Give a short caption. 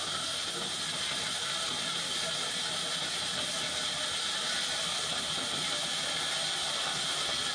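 Sawmill band saw cutting lengthwise through a large log: a steady hiss that holds without a break.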